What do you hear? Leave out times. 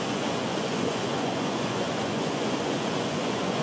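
Whitewater river rapids and a large breaking standing wave rushing steadily.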